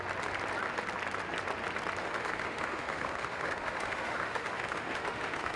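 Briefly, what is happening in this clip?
Audience applauding.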